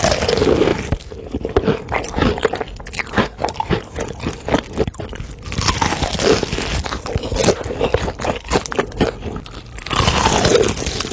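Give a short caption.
Close-miked biting and chewing of crispy battered fried chicken: loud crackly crunching of the coating.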